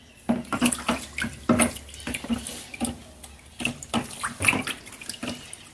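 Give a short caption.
A long stick stirring a mix of cooking oil and ethanol in a plastic tub.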